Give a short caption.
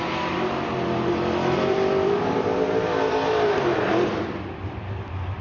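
Drag-racing cars, one of them a turbocharged 1986 Conquest TSI: engines running at the starting line.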